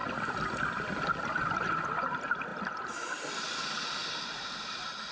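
Scuba regulator breathing heard underwater: a rush of exhaled bubbles for about three seconds, then the hiss of an inhalation through the regulator.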